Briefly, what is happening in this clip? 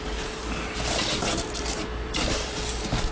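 Cardboard scraping and rustling as a large flat cardboard box is handled and opened, in several short bursts.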